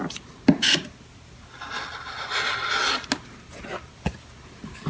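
Rotary cutter blade rolling through layered cotton fabric along an acrylic ruler on a cutting mat, a scratchy hiss lasting about a second and a half. Before and after it, light knocks and taps as the ruler and cutter are shifted and set down.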